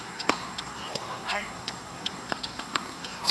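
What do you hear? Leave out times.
Tennis rally on an outdoor hard court.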